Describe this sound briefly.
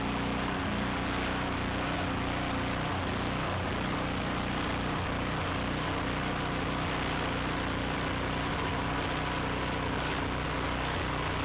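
Small generator engine running steadily, fuelled by gasoline vapour from an ultrasonic transducer with HHO gas added through flashback arresters.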